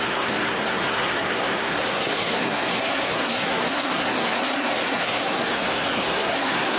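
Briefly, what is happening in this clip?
Rain-swollen muddy floodwater rushing and churning down a stream channel: a steady rush of turbulent water.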